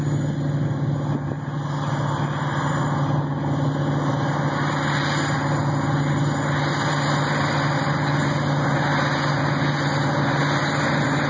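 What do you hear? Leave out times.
John Deere four-wheel-drive tractor's 15.7-litre turbocharged eight-cylinder diesel running steadily under load as it pulls a field cultivator, growing louder as it approaches.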